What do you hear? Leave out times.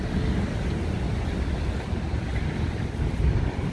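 Street ambience at a tram stop: wind rumbling on the microphone over traffic noise.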